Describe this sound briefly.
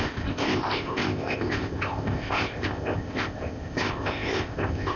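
A person chewing crispy fried chicken-feet chicharon with rice.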